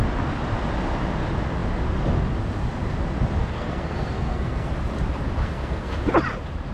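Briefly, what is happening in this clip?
Steady rumble of city road traffic.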